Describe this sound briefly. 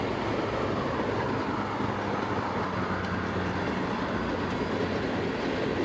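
Empty covered grain hopper cars of a Canadian Pacific freight train rolling past, their steel wheels running on the rails in a steady, unbroken noise.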